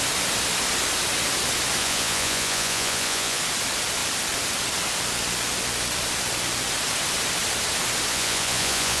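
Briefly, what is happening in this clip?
Steady hiss of radio static with a faint low hum underneath, the noisy audio of the balloon's received amateur-television downlink.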